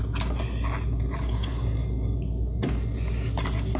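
Hand-pulling of Cat5 data cable through a hole in drywall: faint scraping and handling noise as the cable binds in the wall, with one sharp click a little under three seconds in, over a steady low hum.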